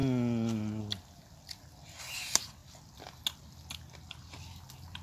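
A man's low hummed 'mmm' of enjoyment, falling slightly in pitch and lasting about a second. Then eating sounds follow: scattered sharp clicks and crunches as a piece of chicken on the bone is picked apart by hand and chewed, the loudest crack about two and a half seconds in.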